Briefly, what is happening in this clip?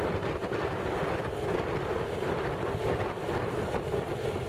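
Steady wind rush over the microphone of a moving motorcycle, mixed with its engine and road noise.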